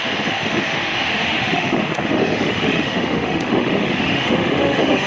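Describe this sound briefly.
Jet engines of an Airbus A320-family airliner running as it taxis: a loud, steady rushing noise that swells and eases slightly.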